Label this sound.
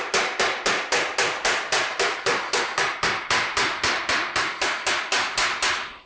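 hammer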